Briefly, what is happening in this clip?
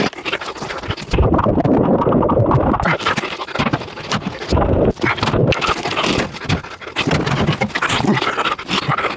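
Husqvarna 455 Rancher gas chainsaw cutting up a thick fallen tree branch, its engine revving up and down under load.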